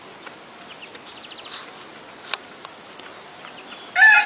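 A rooster starts crowing loudly about half a second before the end, its call stepping in pitch. Before that, only faint bird chirps and a single sharp click near the middle.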